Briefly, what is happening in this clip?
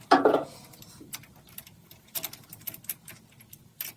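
Hand tools and metal parts clicking, clinking and rattling in an engine bay as the spark plugs of a 351 Windsor V8 are changed, with a few sharper metallic knocks.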